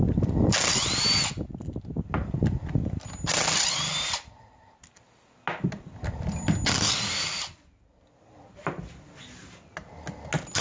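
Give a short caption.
Cordless drill backing screws out of a steering rack-and-pinion gearbox cover.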